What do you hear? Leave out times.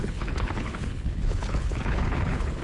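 Wind buffeting a helmet-camera microphone as a mountain bike rides fast down a dirt trail, a loud, heavy low rumble mixed with the rush of the tyres over the ground.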